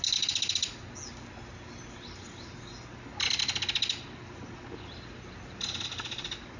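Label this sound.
kingfisher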